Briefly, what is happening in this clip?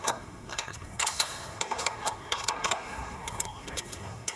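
Socket ratchet wrench clicking in quick runs as the electric trailer jack's three mounting bolts are tightened down onto the camper tongue.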